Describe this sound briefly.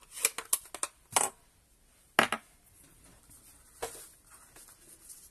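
Scattered light clicks and taps of desk crafting, with the hard plastic lid of a Stampin' Up ink pad being closed and the card-stock panel handled.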